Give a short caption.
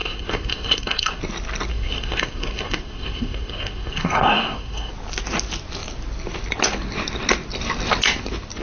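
Close-miked chewing of Domino's pizza, with crunchy bites of crust and many small mouth clicks and crackles.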